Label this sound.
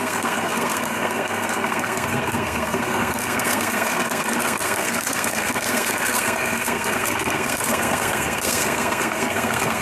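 meat grinder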